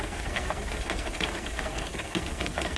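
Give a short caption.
Light rain on a car windshield, heard from inside the car: many scattered drops tick on the glass over a steady hiss. A steady low rumble runs underneath.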